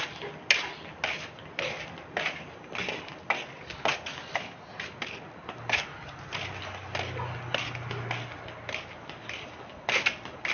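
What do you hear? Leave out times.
Footsteps on pavement together with knocks and rubs from a handheld phone being moved around.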